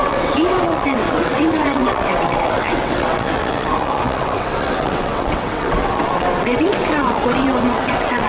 Osaka Station, escalator by baggage lockers - escalator voice
the voice comes from inside an escalator wall, no speaker to be seen. faint thumps of escalator steps. a jumbled space of hundreds passengers voices and announcements in the background. no one pays attention to what the escalator has to say.
近畿 (Kinki Region), 日本 (Japan), 31 March 2013, 18:53